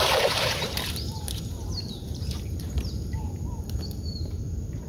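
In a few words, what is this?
cast net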